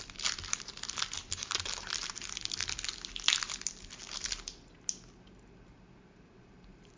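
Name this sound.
candy wrapper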